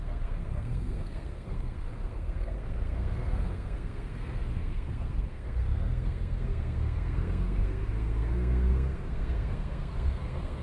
東勢街, 基隆市暖暖區 - Bus station
Bus stationStanding on the roadside, Traffic Sound, Very hot weather
Sony PCM D50+ Soundman OKM II